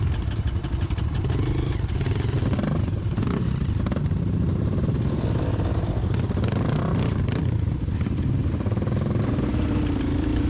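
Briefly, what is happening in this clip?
Off-road dirt bike engine running steadily while being ridden over rough, muddy trail, with scattered clattering knocks from the bike over the ground.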